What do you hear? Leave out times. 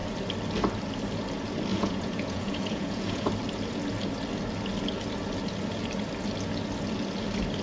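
Food sizzling steadily in a hot frying pan, with a knife tapping on a wooden cutting board every so often as something is chopped.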